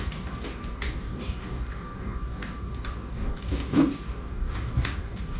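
Plastic squeeze bottle of barbecue sauce being squeezed over ribs: faint squelches and small clicks, with one louder short sound about three and a half seconds in. A faint steady high tone hums underneath.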